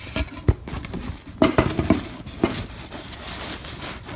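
Hands handling a wooden board and the fabric seat of a folding lounge chair: rustling with a few light knocks and clicks, the sharpest about one and a half seconds in.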